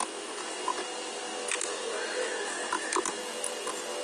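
A few separate sharp clicks of keys being typed on a computer keyboard, the loudest just under two seconds in and a quick cluster a little past three seconds, over a faint steady hum.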